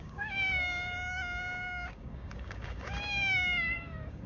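Calico cat meowing twice, asking for food. The first meow is long and level, about a second and a half. The second is shorter and falls in pitch at the end.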